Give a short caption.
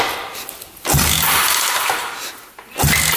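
1974 Honda CB360's air-cooled parallel-twin engine being turned over with a compression tester in one spark-plug hole and the throttle open.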